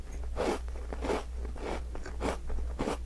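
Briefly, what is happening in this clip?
Close-up crunching and chewing of a chocolate-coated Tim Tam biscuit.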